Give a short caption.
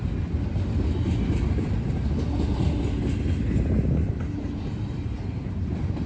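Double-stack intermodal freight train rolling past at close range: a steady heavy rumble of steel wheels on rail with intermittent clicks.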